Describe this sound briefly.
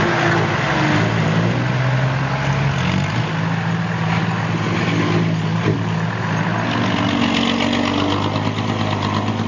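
Six-wheel dump truck's diesel engine running steadily at low revs.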